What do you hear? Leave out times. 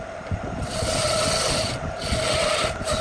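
Electric wood lathe running with a steady hum while a hand-held turning tool cuts the spinning wood.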